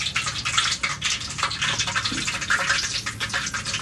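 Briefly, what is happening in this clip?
Dry flattened rice flakes rustling and crackling as fingers press and turn coated chicken feet in them, a dense, steady crackle.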